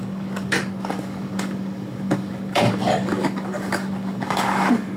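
Cardboard product box and paper being handled and opened: rustling card and paper with scattered light clicks and one sharper snap nearly three seconds in. A steady low hum runs underneath.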